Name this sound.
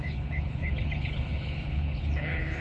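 sheep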